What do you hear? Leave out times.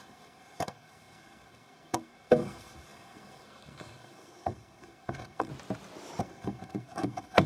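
A wooden roof-frame board knocking and thudding against the timber framing as it is lifted and set into place: a few separate hits.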